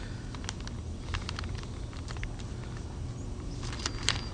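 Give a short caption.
Plastic-sleeved sets of tubular ceramic capacitors being handled.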